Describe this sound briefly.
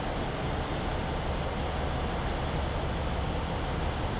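Heavy machinery running steadily with a low rumble, typical of a diesel tanker truck and its pump working while loading oily water.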